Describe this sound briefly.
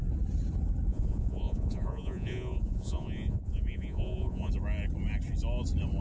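A man talking inside a moving car's cabin, over a steady low rumble of road and engine noise.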